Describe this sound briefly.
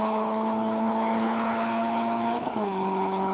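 Rally car engines at full racing throttle, pulling up through the gears.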